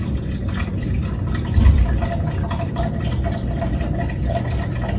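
Malibu coconut rum poured from its bottle, a faint steady trickle of liquid, with a dull low bump about two seconds in.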